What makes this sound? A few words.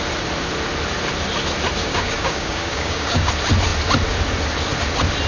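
cloth rubbing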